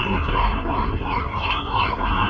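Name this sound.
gull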